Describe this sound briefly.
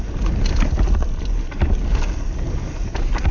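Mountain bike descending a dirt trail: wind rushing over the action-camera microphone, with tyre rumble and frequent sharp knocks and rattles from the bike over rough ground.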